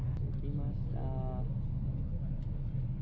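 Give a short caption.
Steady low rumble of a coach bus on the road, heard from inside the passenger cabin.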